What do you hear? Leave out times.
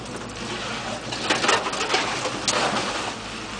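Lifted four-wheel-drive pickup's engine running steadily at low revs, heard from inside the cab while crawling along a trail.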